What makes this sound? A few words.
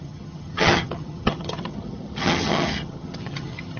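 door lock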